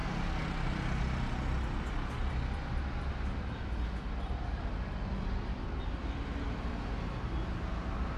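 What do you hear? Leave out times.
Busy street traffic of motor tuk-tuks and cars.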